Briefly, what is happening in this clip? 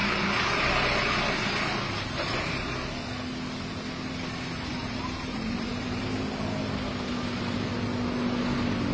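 Small box truck driving past.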